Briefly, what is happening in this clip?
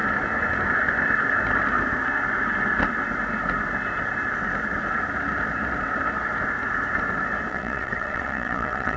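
Motor of a ride-on backyard miniature train running with a steady whine that slowly grows quieter, with a few sharp clicks along the way.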